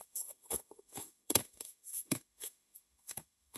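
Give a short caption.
Handling noise from a thin plastic tub boat and its wiring held close to the microphone.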